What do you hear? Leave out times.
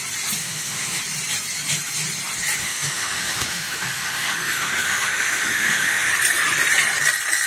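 Battery-powered Plarail toy train running on plastic track: a steady motor whir with a rattle of wheels, starting and stopping suddenly.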